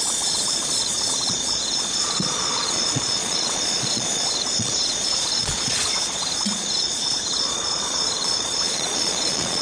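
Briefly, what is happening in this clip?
Crickets chirping steadily in a night-time ambience, with a few scattered soft knocks and clicks.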